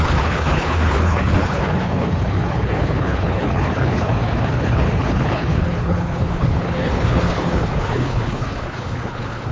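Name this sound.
traffic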